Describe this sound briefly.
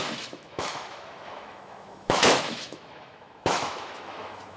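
CZ vz. 58 rifle firing 7.62×39 rounds as slow, aimed single shots.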